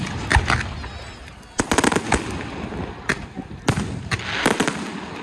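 Aerial firework shells going off in irregular sharp bangs, with a quick run of cracks about two seconds in and another about four and a half seconds in.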